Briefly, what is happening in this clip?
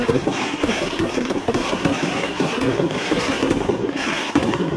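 A 215-shot fireworks cake firing.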